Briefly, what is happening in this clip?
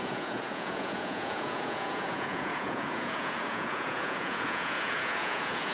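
Budapest city tram running, heard from inside the car: a steady rumble of wheels on the rails with a faint whine.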